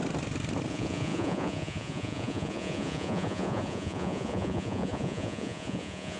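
Floodwater rushing over a submerged road, with wind buffeting the phone's microphone and a steady engine drone underneath.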